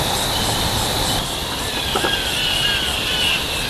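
Outdoor background hiss with birds calling faintly: a few short whistled notes in the second half. The background drops a little about one and a half seconds in.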